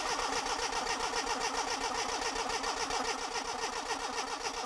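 Classic Mini's A-series engine cranking on the starter motor in a steady, even rhythm without firing. The fuel line is off the fuel pump to check delivery, and no petrol is reaching it, so the engine cannot catch.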